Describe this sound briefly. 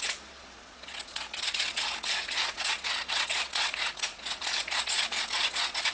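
Wooden pepper mill being twisted by hand, its grinder clicking rapidly as peppercorns are ground: two spells of grinding.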